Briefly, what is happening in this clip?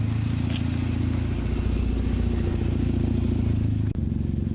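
Hyundai Veloster Turbo's 1.6-litre turbocharged four-cylinder idling through a 3-inch Nth Degree turbo-back exhaust with a high-flow catalytic converter.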